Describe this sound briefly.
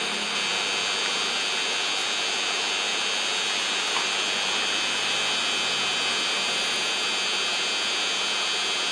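Aquarium filter running: a steady hum and high-pitched whine over a hiss of moving water.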